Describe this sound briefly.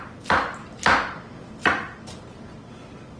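Kitchen knife slicing peeled cucumber on a wooden end-grain cutting board.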